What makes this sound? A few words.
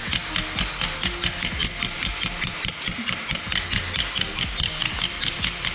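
hammer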